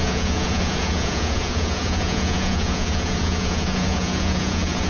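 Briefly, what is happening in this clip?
Steady helicopter cabin noise: the turbine and rotor running, a constant loud rushing with a rapid low pulsing underneath.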